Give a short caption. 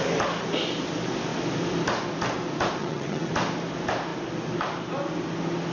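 Meat cleaver chopping duck on a thick wooden chopping block.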